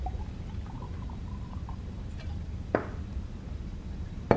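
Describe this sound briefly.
Glassware being handled on a lab bench: a glass flask and beaker clinking in a few separate sharp taps.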